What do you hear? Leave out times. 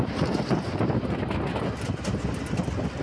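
Bus's diesel engine running under way.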